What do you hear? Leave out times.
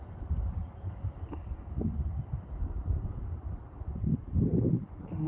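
Wind buffeting a handheld phone's microphone.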